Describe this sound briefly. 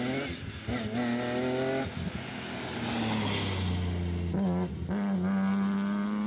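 BMW E36 3 Series rally car accelerating hard past spectators.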